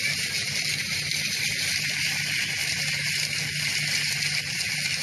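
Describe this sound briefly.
Hailstorm: a dense, steady hiss of hailstones falling and striking a pebble beach.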